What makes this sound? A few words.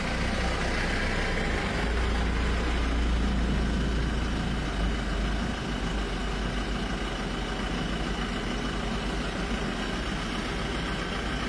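engine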